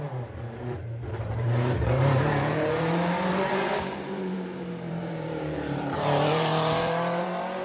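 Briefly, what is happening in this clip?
Historic competition cars driven hard, engines revving up and dropping back again and again with gear changes. The sound comes in three loud stretches.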